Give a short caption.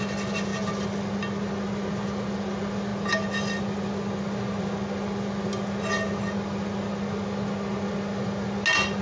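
Fried herring roes being served from a frying pan onto toast: a fish slice scrapes and taps against the pan now and then, over the steady hum of a cooker extractor fan.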